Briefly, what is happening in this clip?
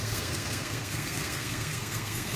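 1980 Oldsmobile Cutlass 442 engine idling steadily.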